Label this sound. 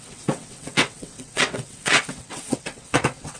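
power tool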